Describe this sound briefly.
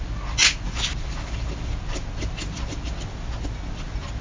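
Grated parmesan shaker being handled and shaken over a salad bowl.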